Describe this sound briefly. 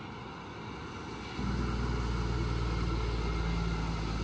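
Heavy road vehicles, typical of semi-trucks, with diesel engines running at a steady pitch over road noise.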